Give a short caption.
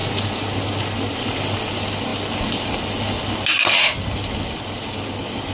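Prawns and sofrito sizzling steadily in an electric paella pan.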